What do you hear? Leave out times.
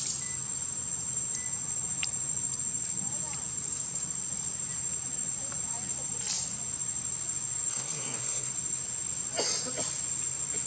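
Insects singing in one steady, high-pitched tone over a low, steady rumble.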